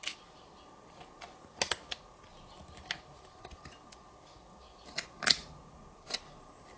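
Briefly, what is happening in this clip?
Irregular sharp plastic clicks and taps from handling the monitor's clip-on side shields, about a dozen.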